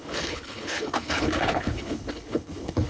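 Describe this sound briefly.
Large cardboard shipping box being opened by hand: flaps scraping and rustling and tape being slit with a box cutter.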